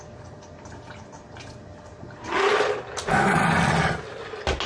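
A man drinking from a plastic pitcher, faint at first, then a loud, rough, breathy sound from the throat in two pushes about two and a half seconds in, as after a long swallow. A short low knock follows near the end.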